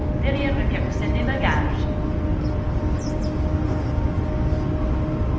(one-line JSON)
{"title": "Calgary International Airport, Calgary, AB, Canada - Baggage Carousel", "date": "2015-12-06 18:40:00", "description": "Black squeaky rubber against stainless steel. Baggage claim carousel #4 with no baggage on it. Zoom H4n Recorder", "latitude": "51.13", "longitude": "-114.01", "altitude": "1094", "timezone": "America/Edmonton"}